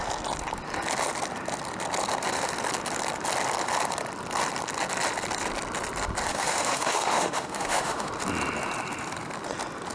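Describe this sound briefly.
Backpacking canister stove burning with a steady hiss under the pot, with scattered clicks and rustles of handling the cooking gear and noodle packets.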